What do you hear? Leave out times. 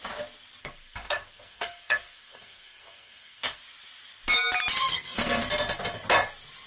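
Kitchen sounds.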